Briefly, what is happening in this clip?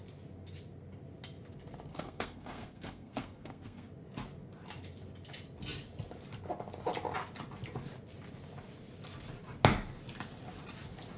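A cardboard case being opened by hand and the shrink-wrapped card boxes inside taken out and set down: scattered rustles and knocks.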